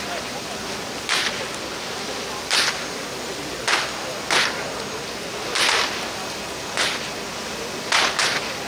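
A big fire of a burning wooden royal boat and piled joss paper: a steady rush of flames with about a dozen sharp cracks and pops at irregular intervals, several coming in quick succession near the end.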